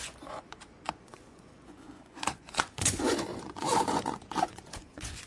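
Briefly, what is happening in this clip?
A 2010 Panini National Treasures football hobby box being handled on a tabletop, its lid lifted and the cards inside taken out.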